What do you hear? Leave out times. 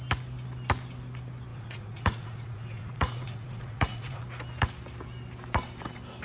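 Basketball bouncing on a hard court.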